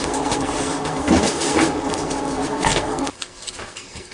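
Kitchen knife slicing through a nori-wrapped sushi roll and knocking on a wooden cutting board, three knocks with the first the loudest. Near the end, only faint soft handling sounds as cut sushi pieces are set on a plate.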